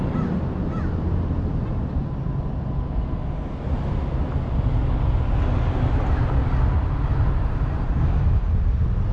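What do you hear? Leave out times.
Wind buffeting a GoPro's microphone while cycling.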